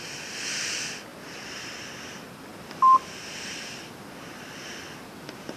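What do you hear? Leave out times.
Samsung SGH-X700 mobile phone's keypad tones.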